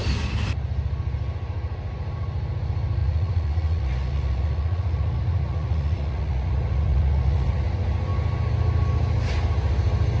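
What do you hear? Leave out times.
Freight train's open-top hopper cars rolling past, steel wheels clicking over the rail joints.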